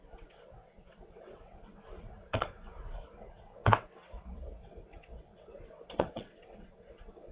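Four sharp computer mouse clicks over faint room tone: one about two and a half seconds in, the loudest about a second later, and a quick pair a little after six seconds.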